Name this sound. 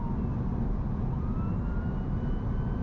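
siren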